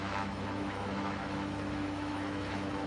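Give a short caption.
Helicopter rotor and engine running steadily at close range, a constant low hum with swells of broader noise now and then, as it works a sling lift of rooftop HVAC units.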